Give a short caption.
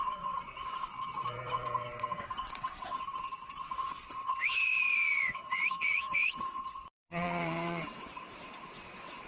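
A moving flock of sheep: livestock bells ringing steadily.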